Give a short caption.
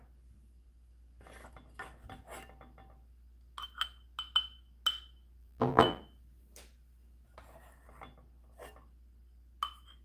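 Metal measuring spoon clinking and scraping against a stainless steel saucepan and small glass mason jars as liquid agar is spooned into the jars.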